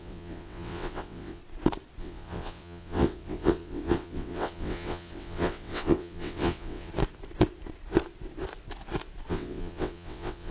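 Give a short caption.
Powdery freezer frost crunching as it is bitten and chewed.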